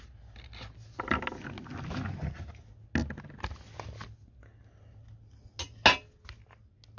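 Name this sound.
handling noise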